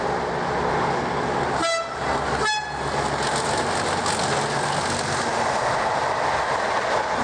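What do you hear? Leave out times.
Class 37 diesel locomotive's English Electric engine running loud under power as it passes, hauling a train.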